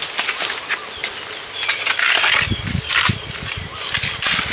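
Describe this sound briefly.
Sharp wet slaps and splashes in mud and water.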